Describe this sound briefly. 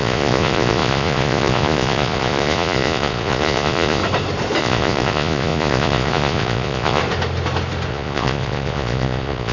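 Series 87 Twilight Express Mizukaze diesel train passing close by, with a low steady hum from its diesel engines and a rapid run of wheel clacks over the rail joints.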